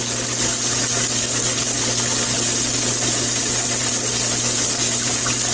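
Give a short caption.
Old top-loading washing machine filling its empty tub: a stream of water pours from the fill inlet and splashes into the basket with a steady rush. A steady low hum runs underneath.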